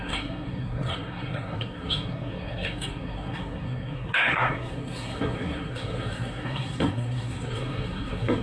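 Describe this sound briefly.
Fingers mixing rice and curry on stainless steel plates.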